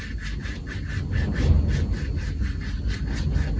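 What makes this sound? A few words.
paintbrush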